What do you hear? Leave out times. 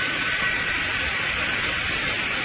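Electric multiple-blade rip saw running steadily as it cuts a round log into timbers: an even, hiss-like sawing noise.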